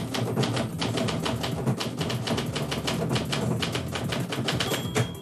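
Manual typewriter being typed on at a steady pace: a rapid, uneven run of sharp key strikes as the typebars hit the paper on the platen.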